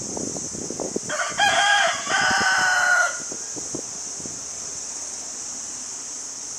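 Rooster crowing once: a single cock-a-doodle-doo lasting about two seconds, starting about a second in.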